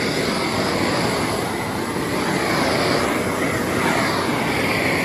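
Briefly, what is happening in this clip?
Gas blow lamp burning with a steady, loud rushing hiss of flame at close range.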